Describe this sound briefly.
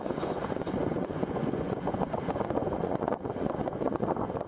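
Sailboat's inboard auxiliary engine running steadily while motoring, under rushing wind noise on the microphone and water moving past the hull.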